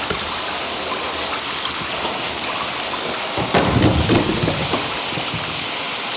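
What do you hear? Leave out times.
A shower running, its steady spray falling on a clothed man and splashing into the shower tray.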